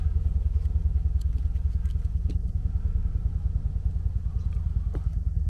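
Car engine idling: a steady, low, evenly pulsing rumble, with a few faint clicks.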